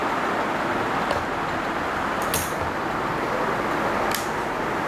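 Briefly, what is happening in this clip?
A cardboard product box being handled as its seal is cut with a blade and the inner tray is pulled out: scattered sharp clicks.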